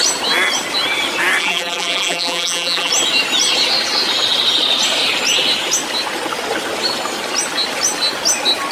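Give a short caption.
Birds chirping and calling, with quick runs of high repeated notes and trills coming again and again over a steady background hiss.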